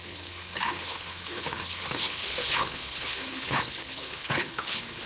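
Shrimp frying in a hot nonstick pan, sizzling steadily, with a utensil clicking against the pan now and then as they are stirred.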